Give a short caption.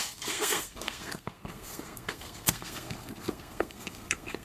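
Close-miked eating of soft bakery bread: bites and steady chewing, with many small wet mouth clicks and smacks.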